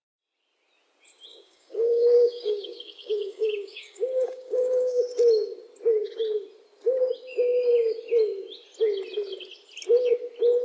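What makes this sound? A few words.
crow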